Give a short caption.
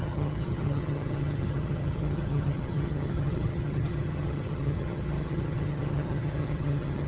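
Steady running noise of a car driving, heard from inside the cabin: engine, tyres and wind blending into a constant low rumble.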